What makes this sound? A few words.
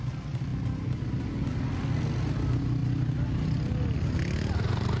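motorcycle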